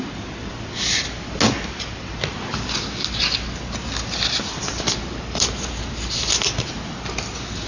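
Trading cards being handled and slid into plastic sleeves: faint rustling and sliding, with a few sharp clicks of card and plastic, one about one and a half seconds in and a cluster about six and a half seconds in.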